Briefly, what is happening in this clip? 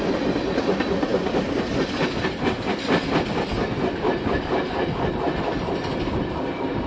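Freight train of tank cars rolling past at close range: steel wheels rumbling and clacking over the rail joints.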